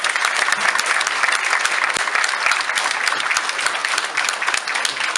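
Audience applauding: many pairs of hands clapping together in a dense, steady patter.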